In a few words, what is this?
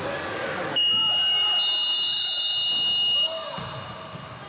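buzzer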